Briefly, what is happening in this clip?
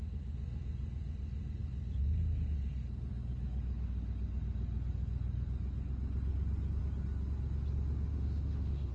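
Wind buffeting the microphone.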